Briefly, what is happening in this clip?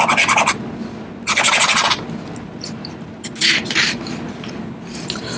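Extra-fine JoWo #6 fountain pen nib scratching across notebook paper in fast looping and zigzag strokes.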